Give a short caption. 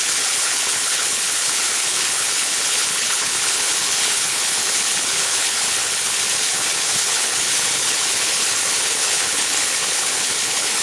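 Gold-glitter gerb (fountain firework) burning.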